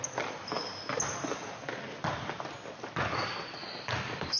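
Basketball bouncing on a gym floor in irregular thuds during play, with short high sneaker squeaks on the court surface, the loudest near the end.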